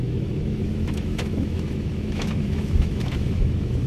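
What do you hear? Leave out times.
Car driving on a wet road, heard from inside the cabin: a steady low rumble of engine and tyres, with a few faint ticks.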